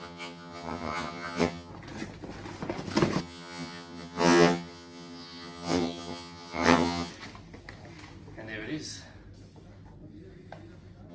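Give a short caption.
Cardboard shipping box being pulled and torn open by hand: a string of ripping and rustling noises.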